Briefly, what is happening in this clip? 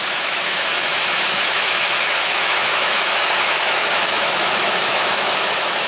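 High surf from an approaching typhoon breaking on a dark sand-and-gravel beach.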